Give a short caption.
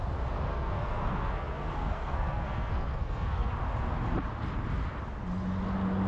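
Wind buffeting the microphone of a camera riding on a moving bicycle, over the steady rolling noise of its tyre on an asphalt path.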